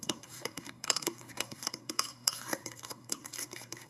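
Metal fork stirring thick waffle batter in a ceramic bowl, the tines clinking against the bowl in quick, irregular clicks.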